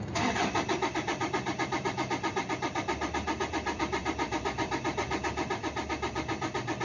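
Starter motor cranking a 2013 Toyota Hilux's 3.0-litre 1KD-FTV diesel, heard from inside the cab. It starts about half a second in as an even, rapid chug of roughly five to six compression beats a second and never catches. This is a no-start with no pressure building in the fuel rail.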